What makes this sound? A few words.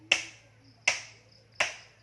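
knocking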